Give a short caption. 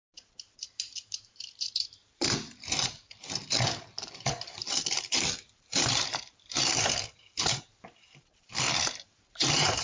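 A die-cast Tomica Nissan Skyline toy race car pushed back and forth across cardboard.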